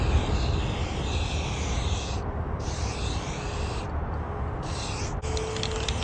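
Aerosol spray-paint can hissing in three bursts: a long one of about two and a half seconds, then a shorter one, then a brief one, each cut off sharply as the nozzle is released.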